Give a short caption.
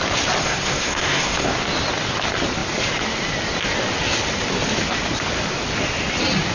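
Crickets chirping in a steady, high trill.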